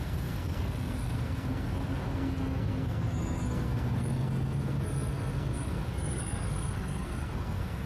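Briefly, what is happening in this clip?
Road traffic: motor vehicle engines running and passing, with a steady low rumble throughout.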